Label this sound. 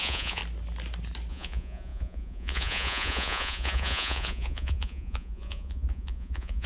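treat bag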